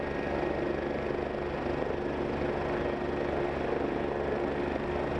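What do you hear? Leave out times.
Four Pratt & Whitney F117-PW-100 turbofans of a C-17A Globemaster III running at high power on the takeoff roll.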